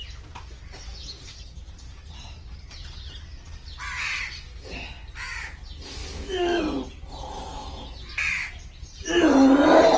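Crows cawing: several harsh caws about a second long, the loudest near the end.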